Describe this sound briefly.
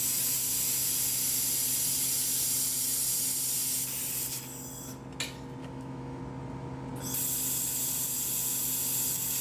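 Handheld laser welder welding galvanized steel tube onto a thick stainless steel plate.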